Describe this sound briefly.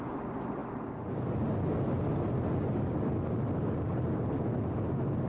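Steady rushing cabin noise of an Airbus A330-300 airliner, its Rolls-Royce Trent 700 engines and airflow blending into one even roar.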